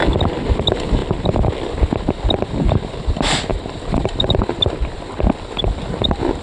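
Scott Speedster CX cyclocross bike rattling and knocking over rough, snow-covered ground, with uneven thumps several times a second. A brief hiss comes about three and a half seconds in.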